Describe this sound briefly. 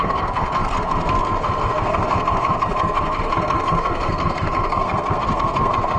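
Small engine of a motorized outrigger boat running steadily while under way, a fast, even pulse that holds the same speed throughout.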